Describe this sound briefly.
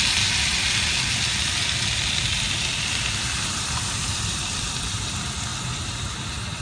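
Liquid nitrogen poured into a dish around a superconductor disc, boiling off with a steady hiss as it hits the warm material.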